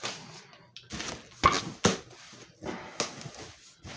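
Packing paper rustling and crinkling as it is handled, in a run of short bursts, with two sharp knocks just under half a second apart about halfway through that are the loudest sounds.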